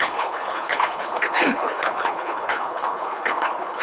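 Table-tennis ball clicking sharply as it bounces on the table and is hit back and forth in a rally. Two short louder sounds that fall in pitch come near the start and about one and a half seconds in, with a hard click just after four seconds.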